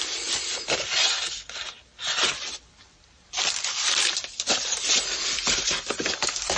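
Old book pages and loose vintage paper sheets rustling and sliding as they are leafed through and shuffled by hand, in short bursts with a brief quiet pause about two and a half seconds in.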